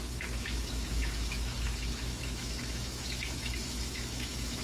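Hot grease in a skillet sizzling, with scattered small pops and crackles, as flour-dredged fish pan-fries. A steady low hum sits underneath.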